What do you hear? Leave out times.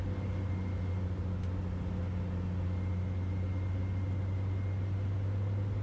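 Cessna 180's six-cylinder piston engine and propeller heard inside the cockpit, a loud steady drone on final approach.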